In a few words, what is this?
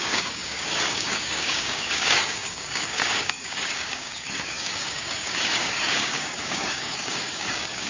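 rustling vegetation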